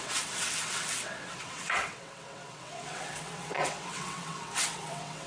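Paintbrush stroking varnish along a pine bed-frame rail, a soft brushing rub, with a few light knocks and clicks, about one and a half seconds in and twice more near the end.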